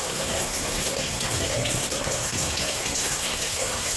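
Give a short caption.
Rain falling and dripping: a steady hiss with many small scattered drip ticks.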